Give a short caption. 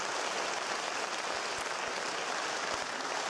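Concert audience applauding steadily and at full strength throughout.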